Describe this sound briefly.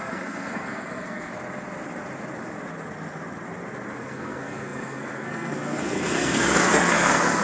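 Go-kart engines running on the track.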